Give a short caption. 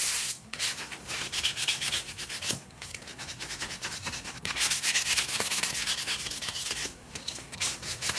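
800-grit sandpaper scrubbed by hand over a chrome-plated metal mesh radiator guard in quick back-and-forth strokes, a rasping scuffing with a few short pauses. The surface is being scuffed so that paint will stick.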